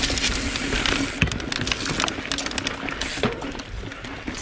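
Mountain bike riding over a dry dirt singletrack, heard close to the handlebar: tyres on loose dirt with many small clicks and rattles from the bike.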